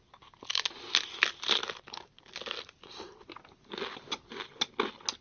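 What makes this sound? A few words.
taco shell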